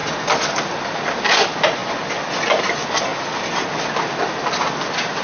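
A small cardboard product box being opened and unpacked by hand: scattered light clicks and rustles of cardboard and paper packaging.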